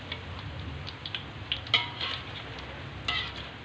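Hot oil sizzling in a wok as fried corn fritters are lifted out with a wire spider strainer. There is a steady frying hiss with a few sharp clicks, about two seconds in and again a second or so later.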